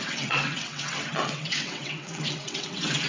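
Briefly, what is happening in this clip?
Kitchen tap running into a stainless steel sink while a pot is rinsed and scrubbed by hand.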